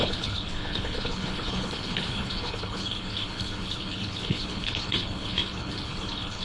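Steady trickling hiss of water, with light clicks and rustles as metal tweezers push moss into the holes of a small plastic planter. A few sharper clicks come about four and a half seconds in.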